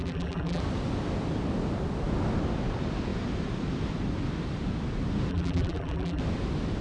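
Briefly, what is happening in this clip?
Rough surf breaking and washing on a sandy beach, a steady rush, with wind buffeting the microphone.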